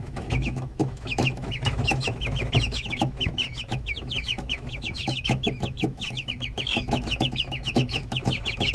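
Young Cochin chickens peeping and chirping, a dense run of short, high calls several a second from many birds at once, with a brief lull near the end. A low steady hum runs underneath.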